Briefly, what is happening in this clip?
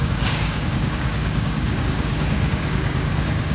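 A steady low mechanical drone with a constant hum, like a motor running nearby. A few faint, short, high chirps come through now and then.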